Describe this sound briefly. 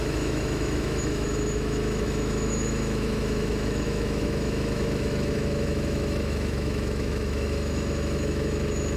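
Honda GX160 single-cylinder four-stroke engine running steadily under electrical load, driving a generator.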